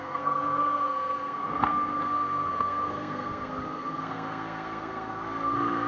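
Outboard motor of a small fiberglass fishing boat running steadily at speed, a constant engine drone with spray off the hull. A single sharp knock comes about two seconds in, and the engine grows slightly louder near the end.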